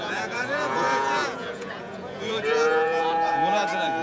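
Young cattle mooing. A call rises and falls in pitch in the first second or so, then a long, steady moo begins about two and a half seconds in.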